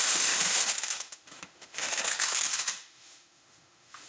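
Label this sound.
plastic cases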